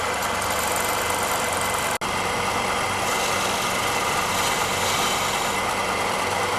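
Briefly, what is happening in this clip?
A wood lathe running with a steady machine hum while a hand-held chisel cuts the spinning wood. The rough cutting hiss comes and goes as the tool bites and eases off.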